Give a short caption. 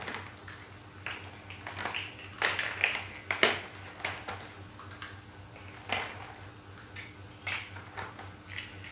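Large plastic Lego-type bricks clicking and clattering as they are picked up and pressed onto a brick model, in irregular clusters of sharp snaps. A steady low hum runs underneath.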